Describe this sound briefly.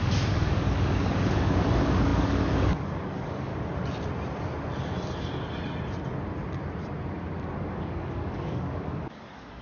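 Road traffic with buses and cars running, a heavy low rumble.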